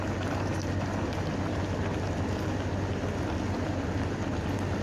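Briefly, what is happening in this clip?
Vinegar broth boiling hard in a pot, a steady bubbling hiss over a low steady hum.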